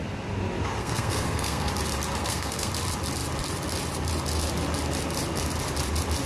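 Flux-core wire welding arc crackling steadily from about half a second in. The wire is fed by an improvised drill-driven feeder through a stick (MMA) welder's electrode holder, and a steady motor hum runs underneath.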